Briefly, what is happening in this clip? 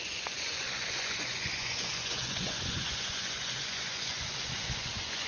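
Park fountain jets splashing into a stone basin.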